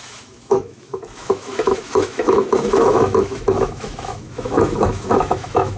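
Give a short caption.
A thin plastic bag rustling and crinkling as hands rummage in it, in uneven spells with short pauses.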